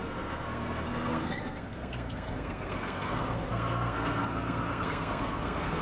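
Truck engine running and tyre and road noise heard from inside the cab while driving along a highway.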